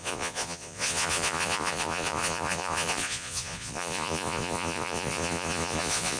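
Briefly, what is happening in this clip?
Small hand file scraping a metal hex nut in rapid back-and-forth strokes.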